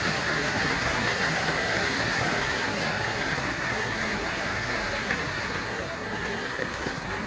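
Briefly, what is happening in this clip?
E-flite Apprentice S15e's brushless electric motor and propeller, heard from the onboard camera: the whine rises in pitch as the throttle opens for takeoff.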